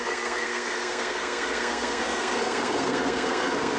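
Countertop blender running steadily, its blades puréeing microwave-softened frozen mango into a smooth purée. The motor grows louder about two and a half seconds in.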